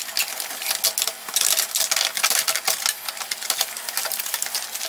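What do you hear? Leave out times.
Dense, irregular clicking and tapping of plastic and metal laptop parts being handled and snapped back together during reassembly, played back fast.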